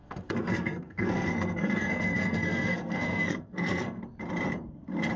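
Flatbed trailer strap winch being cranked tight with a winch bar, the strap drawing down hard on a load of lumber: one long pull of about two seconds, then three shorter pulls.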